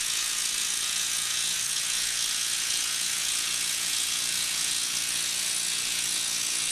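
A power tool running steadily for about seven seconds, driving the centre bolt that draws a stacked leaf spring pack together; it starts and stops abruptly.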